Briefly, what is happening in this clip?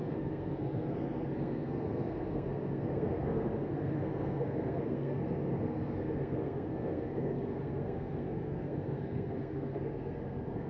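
Steady drone of a river ferry's engine with the rush of water, heard on board while under way.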